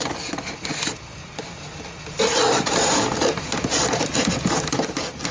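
A blade cutting and scraping through the tape seal of a cardboard box, with scattered clicks and taps first and then a rough scraping stretch from about two seconds in until near the end. The blade is struggling to cut through at the box's corner.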